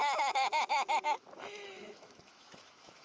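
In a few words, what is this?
human voice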